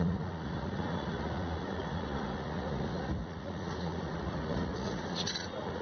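Steady low hum and hiss, with a few faint clicks about five and a half seconds in.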